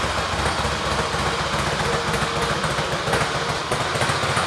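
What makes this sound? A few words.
motorcycle engine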